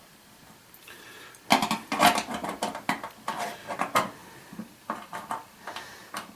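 Clicks, knocks and clatter of parts and a nut driver being handled against the metal housing of a Crock-Pot slow cooker's upturned base, in several short bursts between about one and a half and six seconds in.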